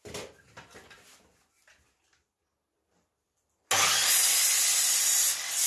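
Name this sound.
miter saw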